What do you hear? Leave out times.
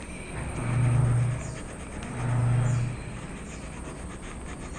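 Graphite pencil scratching faintly on lined spiral-notebook paper while shading, under a steady high-pitched whine.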